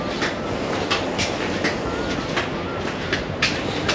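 Small birds chirping in short, irregular calls over a steady background noise.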